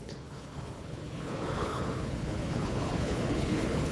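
A low rumbling background noise that slowly grows louder.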